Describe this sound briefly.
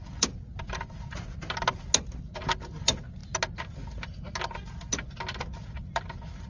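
Socket wrench clicking and clinking on the engine sump drain plug of a JCB 3DX backhoe loader as the plug is screwed back in.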